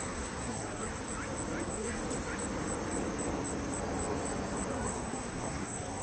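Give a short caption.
An insect chirping.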